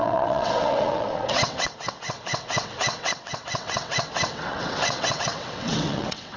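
M4-style airsoft rifle firing a rapid string of single shots, about four a second, starting about one and a half seconds in and thinning out near the end. Before the shots a steady high whine is heard.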